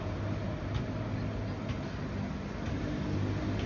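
City street traffic: a steady road-noise hum with a motor vehicle's low engine drone growing louder toward the end, and faint ticks about once a second.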